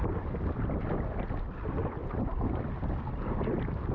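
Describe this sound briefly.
Strong wind buffeting the microphone in a steady low rumble, over water splashing around an inflatable kayak being paddled into the wind.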